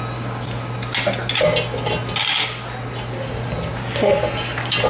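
Cookware being handled on the stove: a pot lid and utensil clinking against a large cooking pot, a few separate clinks and one short scrape, over a steady low hum.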